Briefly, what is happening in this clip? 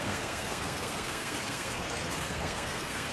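Steady, loud rush of slipstream wind over a camera mounted outside the wing of a C42 ultralight in flight, a constant noise with no clear engine note standing out.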